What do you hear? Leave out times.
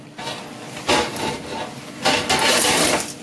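Round metal cake pan being flipped over onto a wire cooling rack on a sheet pan.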